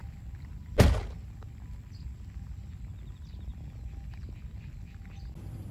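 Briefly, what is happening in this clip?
Steady low rumble of wind on the microphone.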